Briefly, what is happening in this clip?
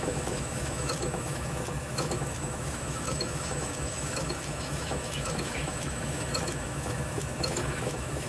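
Small metal lathe running, turning down the outside of a 50 mm brass bar for a model steam engine flywheel: a steady motor and gear whine with cutting noise.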